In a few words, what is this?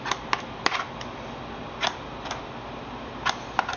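clicking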